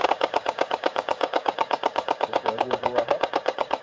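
Electric toy water-bead blaster shaped like Thanos's hand firing on continuous mode: a fast, even machine-gun rattle of about ten shots a second.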